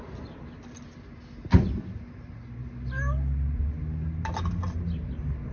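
A cat meowing once, a short rising call, with a sharp knock about one and a half seconds in and a low steady rumble through the second half.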